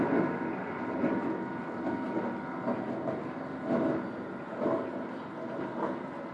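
Belt-driven heavy facing milling machine running, a steady mechanical drone with a held whine and a pulse about once a second.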